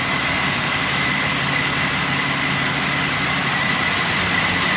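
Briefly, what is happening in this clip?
Supercharged 750 cubic inch Ranger V-12 aircraft engine idling steadily through open individual header pipes, with a steady high whine over the engine.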